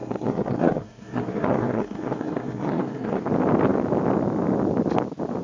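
Gusty wind blowing across the microphone, loud and uneven, with a brief lull about a second in.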